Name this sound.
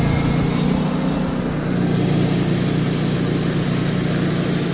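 sawmill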